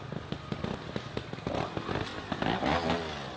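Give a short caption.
A trials motorcycle engine ticking over with rapid popping, blipped hard in short revs that rise and fall sharply.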